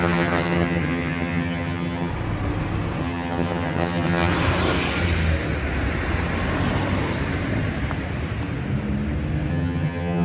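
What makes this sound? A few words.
sports car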